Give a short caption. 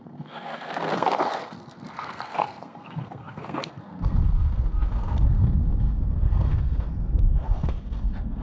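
Toy-grade JMRC Bison RC monster truck driving over a loose gravel lot.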